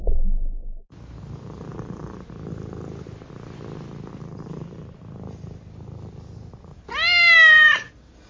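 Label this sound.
cat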